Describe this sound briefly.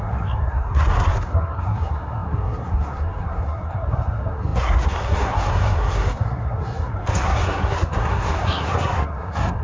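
Footsteps of a person walking across a grass lawn, irregular steps over a steady low rumble on the microphone.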